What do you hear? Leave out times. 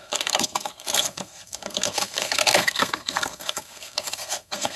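Cardboard figurine box being opened by hand: irregular rustling, scraping and tapping as the flaps and the inner cardboard insert are pulled out.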